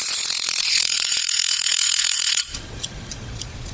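Mechanical wind-up timer of a Gefest gas stove, its works exposed, wound by its knob: a loud rapid ratcheting buzz for about two and a half seconds. Then the timer ticks faintly a few times a second, running again now that its pendulum and gear have been oiled.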